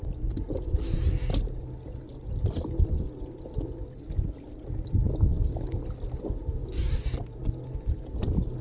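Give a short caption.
Wind rumbling on the microphone and choppy water lapping and sloshing against a kayak's hull.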